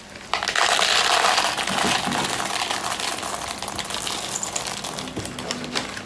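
A chocolate bar wrapper crinkling and tearing as it is pulled open, a loud dense crackle that starts under half a second in and thins out towards the end, with a few sharp knife clicks against a cutting board.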